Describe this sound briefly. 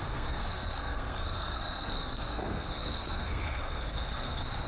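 A wood fire burning, with a few faint sharp crackles and pops, under a high, steady insect trill that comes in repeated pulses.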